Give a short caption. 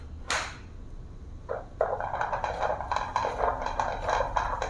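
Hard plastic knocks and clicks as a PVC pipe frame and a blue plastic wheel are handled.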